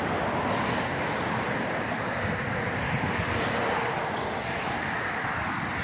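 Wind buffeting the microphone: a steady, irregular rushing noise.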